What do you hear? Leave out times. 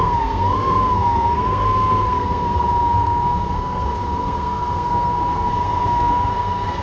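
Stand mixer motor whining as its flat beater works through cream cheese and sugar.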